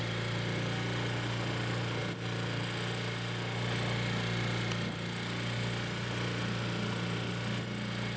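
Small outboard motor on a boat running steadily at constant throttle, a loud, even engine drone that holds one pitch throughout.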